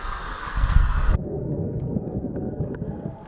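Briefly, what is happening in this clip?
Rushing water of a shallow rocky creek, a steady hiss.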